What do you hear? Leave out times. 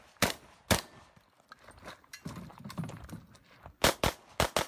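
Gunshots.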